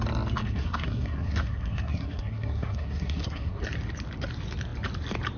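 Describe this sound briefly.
A high-content wolfdog chewing a raw meaty bone, with irregular wet crunches and clicks from its jaws.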